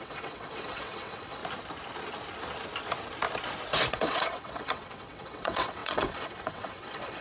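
Paper trimmer in use on sheets of craft paper: a few sharp clicks and taps of the trimmer and the paper being set against its guide, in small clusters about four seconds in and again around six seconds.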